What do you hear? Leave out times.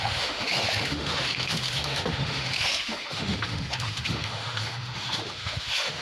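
Water splashing and dripping as a fishing net is hauled by hand over the side of an outrigger boat, over a low steady rumble.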